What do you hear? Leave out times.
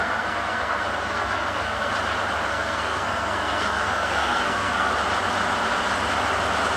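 Two diesel locomotives working in tandem, their engines humming steadily as they haul a freight train of flat wagons, with the rumble of wheels on rail. The sound grows steadily louder as the train approaches.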